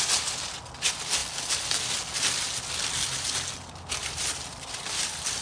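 Dry, frost-killed plant stems and leaves crackling and rustling as gloved hands pull them off a lattice trellis, in a run of bursts with short pauses about half a second in, about three and a half seconds in and near the end.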